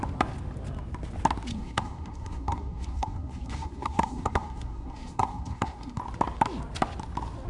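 A rubber handball being struck by hand, smacking off the concrete wall and bouncing on the court during a rally: a quick, irregular series of sharp smacks.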